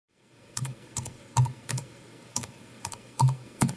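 Keys being typed on a keyboard: about eight separate keystrokes at uneven spacing, each a sharp click with a short low thud, over a faint hiss.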